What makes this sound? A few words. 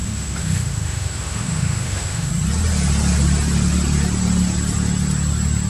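vehicle engine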